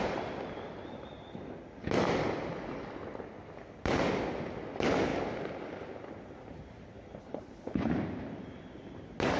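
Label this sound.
fireworks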